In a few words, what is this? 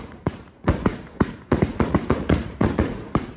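fireworks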